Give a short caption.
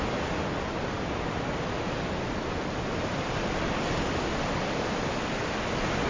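Ocean surf washing onto a sandy beach: a steady rush of noise that swells gently a few times.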